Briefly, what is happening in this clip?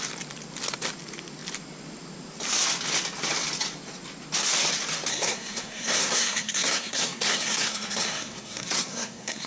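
Aluminium foil crinkling and crumpling as a foil food packet is folded and pinched shut by hand, in irregular rustling crackles.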